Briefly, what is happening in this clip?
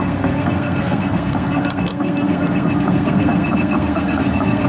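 Komatsu PC228USLC hydraulic excavator's diesel engine running steadily under load while it works.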